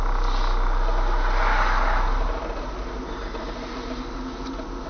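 Road and engine noise inside a moving car's cabin: a steady low rumble, with a rush that swells around one and a half seconds in. The noise drops suddenly about two seconds in.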